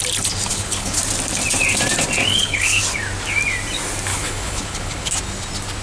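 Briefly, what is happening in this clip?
Water splashing and dripping in a shallow plastic crate as a small papillon dog wades and dips its head into it, with sharp splashes scattered through.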